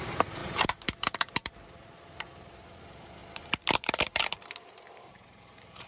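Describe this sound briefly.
Plastic toy car cracking and snapping as a car tyre rolls over it on asphalt, in several clusters of sharp cracks, over the low, steady running of the car's engine.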